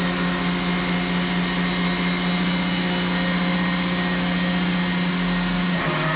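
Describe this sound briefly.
Electric motor of a machine-shop machine running steadily under power, with a strong hum and a hiss of overtones.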